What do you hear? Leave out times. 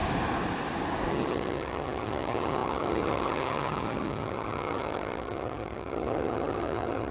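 Boeing 737 airliner passing low overhead on final approach.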